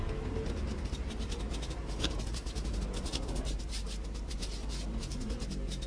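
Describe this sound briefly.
Paintbrush loaded with wood stain scratching and brushing over the wooden hand plane and dabbing in the stain tin: a quick, irregular run of light bristle strokes.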